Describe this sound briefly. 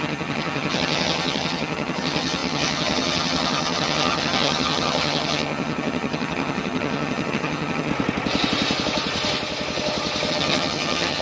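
Engine-driven portable circular sawmill running steadily while its large blade rips a waru (sea hibiscus) plank lengthwise. The engine's fast, even pulse runs underneath, and a higher hiss of the blade in the wood swells and drops away several times as the cut goes on.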